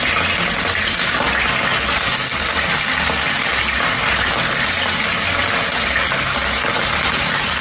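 Hairtail pieces shallow-frying in hot oil in a pan: a steady sizzle with constant fine crackling spatters.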